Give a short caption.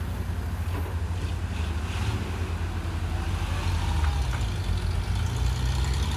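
Diesel engines of a JCB excavator and a Doosan DX160 wheeled excavator running steadily as they dig and load a dump truck.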